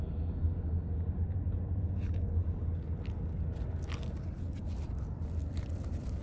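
Dry leaf litter rustling and crackling in short, irregular bursts as a gloved hand digs into the soil and pulls up young mushrooms, over a steady low rumble.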